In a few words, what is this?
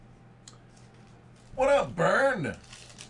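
card pack wrapper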